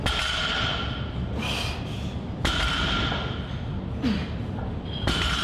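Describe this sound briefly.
Barbell loaded with iron plates set down on the gym floor between deadlift reps.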